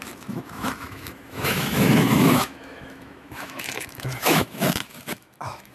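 A cardboard shipping box being handled and pulled open: scraping and crinkling of cardboard, packing tape and plastic wrap. The loudest part is a long rasping scrape about two seconds in, followed by a few sharp clicks and knocks.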